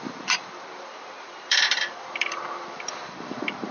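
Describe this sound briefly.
Hardware being handled at a steel slider engine mount: a handful of short, sharp metallic clicks and clinks, scattered unevenly.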